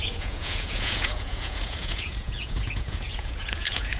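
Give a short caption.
Birds chirping and calling, over a low wind rumble on the microphone.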